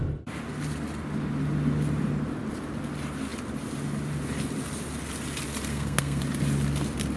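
Dry reed stalks rustling and crackling with scattered small snaps as a person pushes through them on foot.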